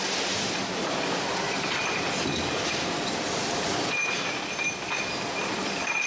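Continuous metallic rattling and clanking of a forge line's automatic chain-conveyor billet feeder, with a thin high squeal coming and going in the second half.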